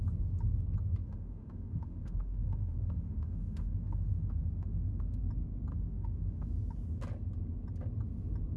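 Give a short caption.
Inside a moving car: a steady low rumble of the engine and tyres on the road, with frequent small clicks and light rattles throughout.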